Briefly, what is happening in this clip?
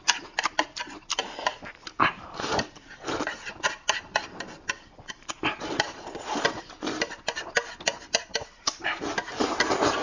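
People slurping noodles in a run of irregular noisy bursts.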